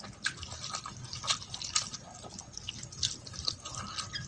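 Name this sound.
food mixing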